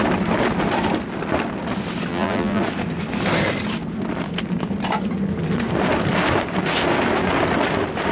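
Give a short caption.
A wood fire crackling and popping in a small stainless-steel fire stand, a dense run of sharp snaps, with clinks and knocks as sawdust charcoal briquettes are set on the metal stand.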